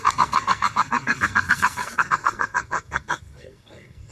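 An animal's rapid chattering call: an even run of short pulses, about eight a second, that stops a little over three seconds in, followed by a few faint clicks.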